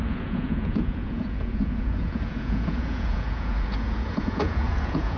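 Handling a gas-bottle securing strap and its buckle against a wall bracket: a sharp click about a second in and a few more clicks near the end. A low steady rumble runs underneath.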